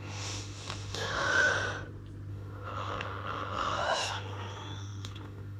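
A person breathing out in two long, breathy sighs, the second ending in a short rising sound, over a steady low hum.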